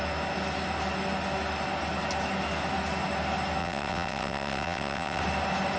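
A lashup of diesel freight locomotives running as the train approaches slowly, a steady low engine drone growing slightly louder.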